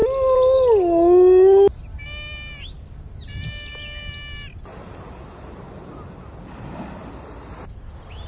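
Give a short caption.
A wolf howling.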